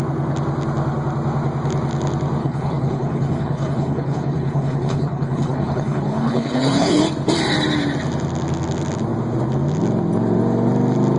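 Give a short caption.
Turbocharged Camaro IROC-Z's stroked 6.0-litre truck V8 with an 88 mm turbo, heard from inside the car as it moves slowly in traffic: a steady deep drone.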